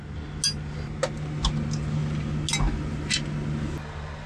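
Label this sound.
power tool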